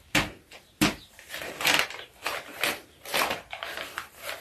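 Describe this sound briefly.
Paper crackling and rustling as a baby handles and waves a paper packet.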